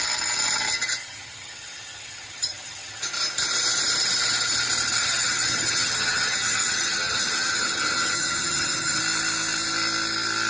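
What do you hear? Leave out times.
Angle grinder cutting into the metal housing of a small compressor to open it, running steadily with a shrill hiss.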